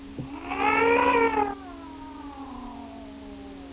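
A drawn-out, meow-like call, about a second long, rising and then falling in pitch, followed by a fainter tone that glides slowly downward. A steady low hum runs underneath.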